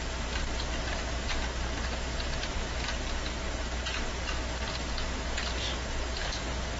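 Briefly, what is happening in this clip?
Computer keyboard keys clicking in a scattered, irregular run of light taps, over a steady low hum.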